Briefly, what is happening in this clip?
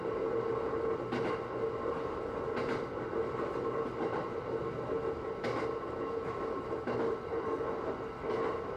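E129 series electric train running at speed, heard from inside the cab.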